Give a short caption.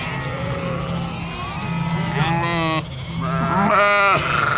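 A flock of sheep bleating.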